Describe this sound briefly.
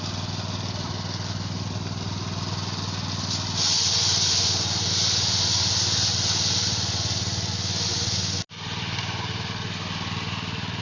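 Small single-cylinder petrol engine running steadily, driving a rice thresher. Louder hissing spells come and go.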